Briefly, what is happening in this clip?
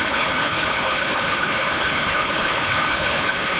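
Portable spot carpet cleaner running steadily, its suction motor giving a constant whirring hiss with several steady high tones and no change in pitch.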